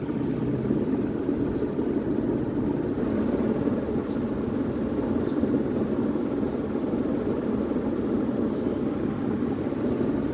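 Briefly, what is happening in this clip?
Steady low rumbling background noise.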